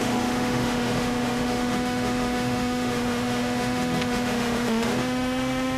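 A motor running steadily at one pitch, which dips briefly and recovers about four and a half seconds in.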